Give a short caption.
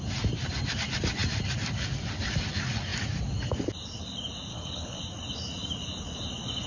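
Crickets and other night insects chirping steadily.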